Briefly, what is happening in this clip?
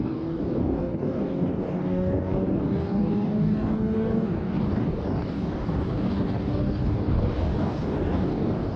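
Heavy wind rush over the microphone of a moving motorcycle, with its engine audible underneath.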